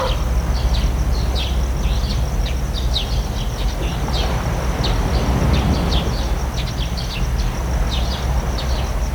楓港海提, Fangshan Township - In the morning
In the morning next to the fishing port, Chicken crowing, Bird cry, Sound of the waves, Traffic sound
Zoom H2n MS+XY
Fangshan Township, Pingtung County, Taiwan, March 2018